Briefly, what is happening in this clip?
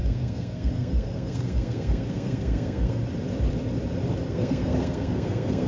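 Toyota Land Cruiser's 5.7-litre V8 running at low revs as it crawls over a rocky trail.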